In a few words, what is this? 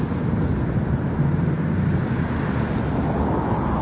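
outboard motor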